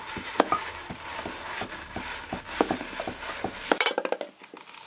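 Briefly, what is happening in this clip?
Hand food preparation on wood: a knife cutting potatoes on a wooden chopping board.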